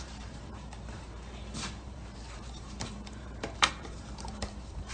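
A few faint, scattered clicks and knocks of a plastic funnel being set into a motorcycle engine's oil filler neck and an oil bottle being handled. The sharpest knock comes about three and a half seconds in.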